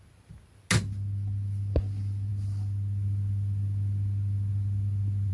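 A sharp click about half a second in, then a steady low hum from the newly belted Philips VG-8235 floppy drive, connected and powered up, with one more short click a second later.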